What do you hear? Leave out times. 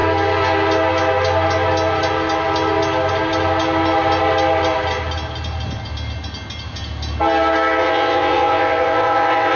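Diesel locomotive's multi-chime air horn sounding a series of long blasts, five in all with pauses between.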